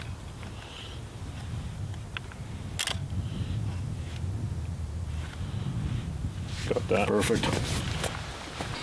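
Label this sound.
rifle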